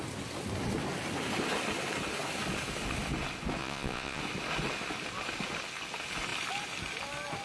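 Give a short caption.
Rockfall.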